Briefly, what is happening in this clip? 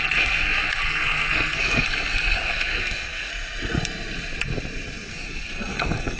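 Underwater sound through an action camera's housing while diving: a steady rush and gurgle of moving water with scattered sharp clicks.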